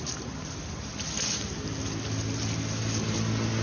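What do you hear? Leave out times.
A motor vehicle passes.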